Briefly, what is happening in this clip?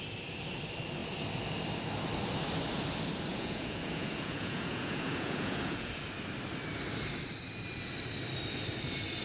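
A MiG-21UM jet trainer's turbojet running at taxi power: a steady jet rush under a high turbine whine.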